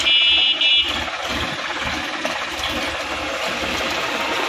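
Sonalika DI-50 RX tractor's diesel engine running as the tractor works through a flooded, muddy paddy, with water and mud churning around it. A steady high horn-like tone sounds for the first second, then stops.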